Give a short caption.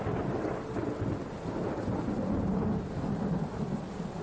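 Steady rain with rolling thunder.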